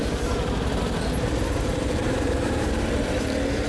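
Motorcycle engine running at low idle-like revs as the bike creeps along, a steady low rumble.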